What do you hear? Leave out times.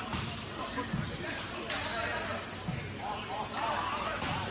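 Volleyballs being hit and bouncing on an indoor court, with sharp smacks scattered through the rally and indistinct shouting voices echoing in a large gym hall.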